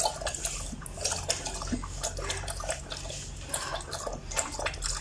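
Bull terrier lapping water from a plastic container: a quick, irregular run of wet laps.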